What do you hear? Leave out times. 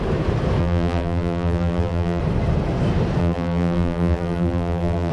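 Norfolk Southern double-stack container train, led by an AC44C6M diesel locomotive, running across a girder bridge: a steady loud mix of engine and wheel noise.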